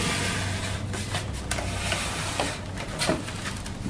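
Moulded plastic hard-face pieces being pushed by hand onto the wooden bar of a beehive box: a few light knocks and scrapes of plastic on wood, over a faint steady hum.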